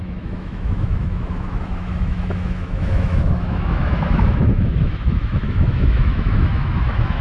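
Wind buffeting the microphone in a gusty low rumble that strengthens after about a second and again near the middle. A car passing on the road alongside adds a tyre hiss that swells and fades around the middle.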